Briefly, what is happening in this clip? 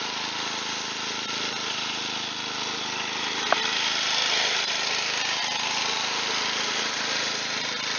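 Snapper rear-engine riding mower's small engine running steadily as it drives across the lawn.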